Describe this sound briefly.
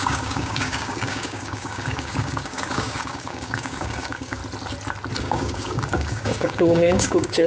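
Chicken curry gravy simmering in a kadai: a steady bubbling hiss with a few small pops.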